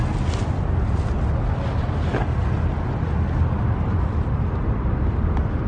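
A steady low outdoor rumble, with a brief rustle of a plastic bag being pulled about half a second in.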